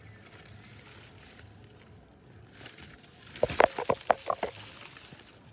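A quick run of sharp knocks and rustles a little past halfway, from leaves and twigs brushing against the phone as it pushes into the bush; otherwise only faint background hiss.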